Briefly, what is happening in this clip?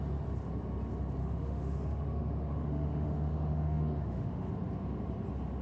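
Caterpillar C9 ACERT diesel engine of a Neoplan AN459 articulated transit bus, heard from inside the cabin, running with a steady hum.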